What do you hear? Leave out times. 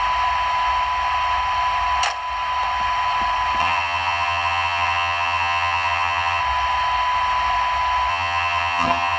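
Sound decoder of an H0 model electric locomotive playing through its small speaker: a steady electric hum.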